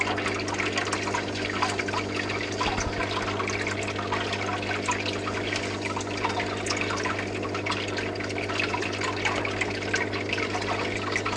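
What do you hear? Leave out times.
Aquarium water circulating.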